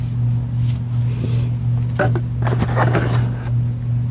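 Small plastic and metal accessory parts being handled: a sharp click about two seconds in, then a brief patter of small clicks and rustles, over a steady low hum.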